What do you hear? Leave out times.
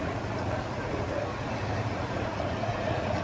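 Classic American V8 cars idling as they roll slowly by at walking pace, a steady engine rumble.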